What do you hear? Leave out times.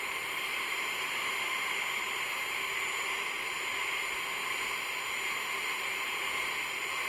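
A lathe-driven abrasive disc sanding a juniper spatula, a steady whirring hiss with a constant hum running through it.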